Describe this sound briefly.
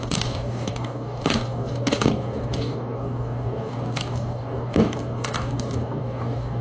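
A whole cucumber being slowly crushed under a socked foot, its flesh breaking in sharp snaps and cracks at irregular intervals. Some come singly and some in quick clusters of two or three.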